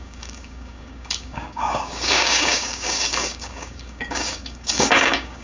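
Close-miked eating: a noisy slurp and chewing of a mouthful of braised aged kimchi and rib, with a short, loud clatter of chopsticks against the dishes about four and a half seconds in.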